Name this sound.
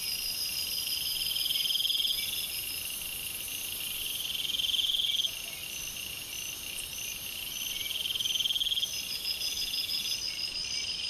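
insects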